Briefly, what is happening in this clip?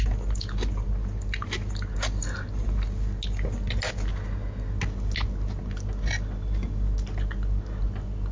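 Close-up eating sounds of a person chewing pav bhaji with raw onion.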